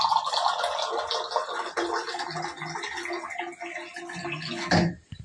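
Water running from a Vestige Sharp water purifier's dispensing tap into a drinking glass, a steady pouring stream. It stops about four and a half seconds in, followed by a knock.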